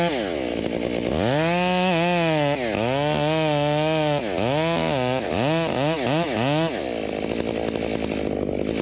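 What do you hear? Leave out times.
Chainsaw making the back cut of a felling on a Douglas fir.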